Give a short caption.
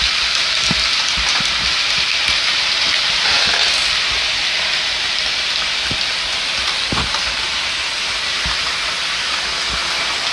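Model freight train of flat wagons rolling along the layout track.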